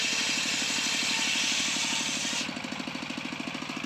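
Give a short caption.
Engine-driven circular saw ripping a wooden plank lengthwise, the blade's cutting hiss over the engine's steady pulsing run.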